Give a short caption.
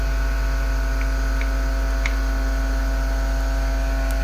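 Steady electrical mains hum with a thin buzz and hiss.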